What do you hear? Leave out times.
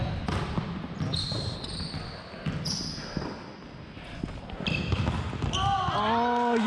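Indoor volleyball rally on a hardwood court: sneakers squeaking sharply several times, with ball contacts and footfalls knocking and echoing in a large hall.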